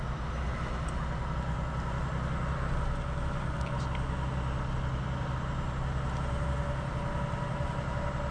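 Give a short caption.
Volvo FM4 truck driving along.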